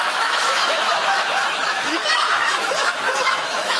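Studio audience laughing, a steady wash of many voices laughing together.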